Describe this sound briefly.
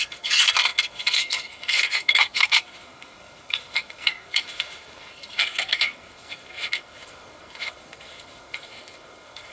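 Irregular clinks and knocks of hard objects, some leaving a short ringing note, in scattered bursts with quiet gaps between.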